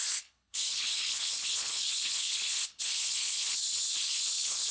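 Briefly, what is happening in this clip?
Airbrush spraying white paint in repeated bursts.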